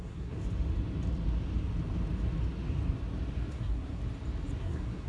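Steady road and engine rumble inside a moving car's cabin.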